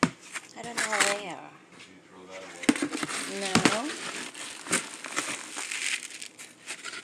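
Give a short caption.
Plastic plant pots scooped and dragged through potting soil mixed with vermiculite in a plastic tub.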